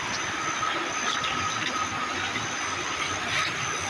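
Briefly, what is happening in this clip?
Steady rush of a flowing river, with a thin steady high tone above it and a few soft rustles of plants.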